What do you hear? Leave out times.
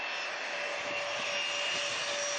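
Jet airliner passing low overhead.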